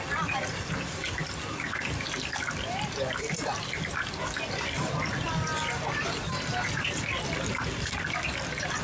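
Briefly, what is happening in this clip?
Hot oil sizzling and crackling in a wok as banana fritters deep-fry, over background chatter, with light clicks of metal tongs.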